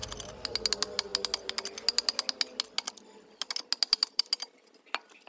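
Hand file worked over a steel axe blade in quick short strokes, heard as rapid runs of sharp clicks with two short pauses.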